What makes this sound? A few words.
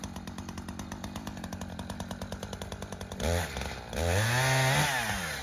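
chainsaw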